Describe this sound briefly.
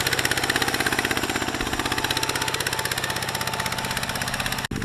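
Kubota power tiller's single-cylinder diesel engine running steadily under load as it pulls a loaded trailer through mud.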